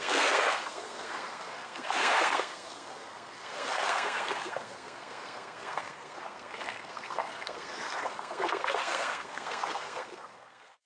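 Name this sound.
paddle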